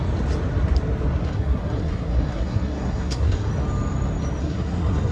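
Steady low rumble of outdoor background noise with no clear events, and a few faint, brief high tones over it.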